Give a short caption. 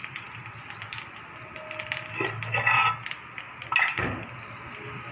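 Whole spices, curry leaves, garlic and dried red chillies sizzling in hot ghee.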